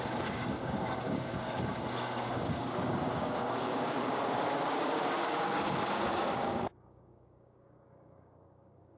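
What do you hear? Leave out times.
A Eurocopter EC135 air-ambulance helicopter with a Fenestron tail rotor lifting off and climbing away.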